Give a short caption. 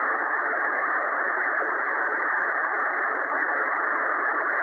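Steady shortwave band noise hissing from a Tecsun PL-990x receiver in lower-sideband mode on 7195.5 kHz, cut off above and below like a narrow voice channel. A few faint clicks break through now and then. This is the empty channel between transmissions while the calling ham station stands by.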